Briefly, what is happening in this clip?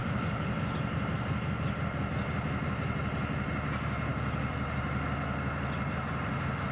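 Diesel engine of the Myanmar Railways DF-class locomotive DF.2092 running steadily with a low throb as it pulls a passenger train slowly out of the station and past close by.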